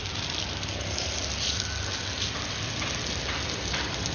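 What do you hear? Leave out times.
Steady low rumble and hiss of the gas burner heating a metal cilor griddle pan, with light clicks as tapioca cubes are dropped into the pan's cups.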